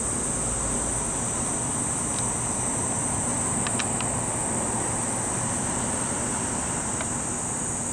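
Steady high-pitched cicada drone over the low, even hum of a Fukui Railway 200 series electric railcar standing at the platform. A few sharp clicks come about three and a half seconds in.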